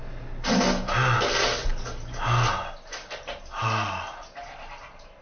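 A series of wet, splattering bursts of diarrhea into a toilet bowl, mixed with a man's straining grunts.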